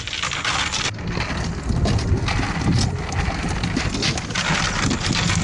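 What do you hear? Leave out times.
Small baitfish flapping and pattering against a boat's fiberglass deck and a plastic basket as a cast net is emptied, along with the rattle of the net's weighted lead line. It is a dense, irregular run of quick taps and clicks.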